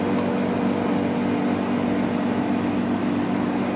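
Steady low mechanical hum of a running machine, with several low tones held steady and a soft noise over them.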